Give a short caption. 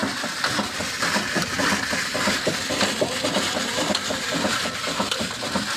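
Shareef 18 hp single-cylinder 'kala desi' stationary diesel engine running steadily, a fast even beat over a steady hum.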